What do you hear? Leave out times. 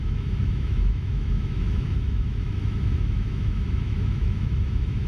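Cessna 150's four-cylinder Continental O-200 engine and propeller droning steadily in flight, mixed with the rush of wind over a microphone outside under the wing. The sound is a deep, even drone with a faint steady whine above it.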